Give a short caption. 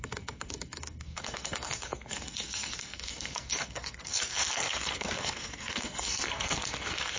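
Crinkly paper wrapping from a blind-box toy capsule being twisted and crumpled by hand.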